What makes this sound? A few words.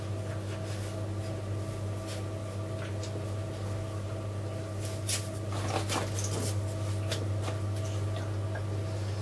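page turning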